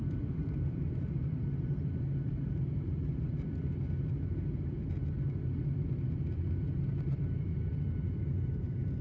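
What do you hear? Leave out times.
Jet airliner engines at takeoff power, heard inside the cabin over the wing: a loud, steady low rumble with a faint high whine, running through the takeoff roll, the liftoff and into the climb.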